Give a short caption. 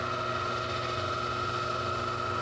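Sherline CNC chucker lathe running a turning program: the spindle motor and stepper-driven axes give a steady hum with a high whine while the tool cuts a small part.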